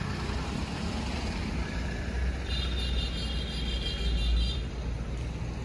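Low, steady rumble of street traffic and wind. Near the middle a high, steady tone sounds for about two seconds.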